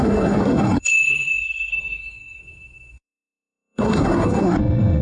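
Rushing whitewater with wind on the microphone, cut off abruptly about a second in by a single bright bell-like ding that rings out and fades over about two seconds in dead silence. The rushing water returns abruptly about four seconds in.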